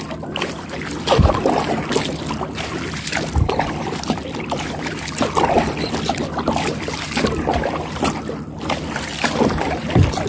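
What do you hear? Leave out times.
Kayak paddle strokes: the blade dipping and pulling through calm water, with drips and light splashes as it lifts out.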